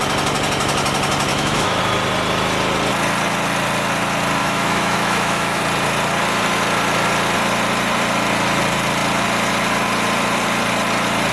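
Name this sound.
generator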